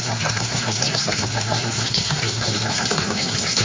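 Fuel pouring steadily from a plastic jerry can into a lawnmower's plastic fuel tank.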